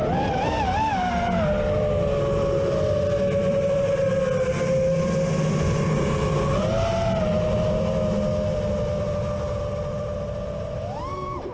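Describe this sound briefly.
Racing quadcopter's motors and propellers whining, heard from the onboard camera. The pitch follows the throttle: a long steady hum.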